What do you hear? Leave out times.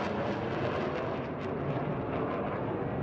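A formation of four military jets flying over, a loud steady rush of jet noise.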